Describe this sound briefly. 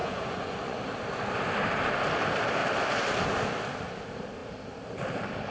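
Small sea waves breaking and washing up a sandy beach.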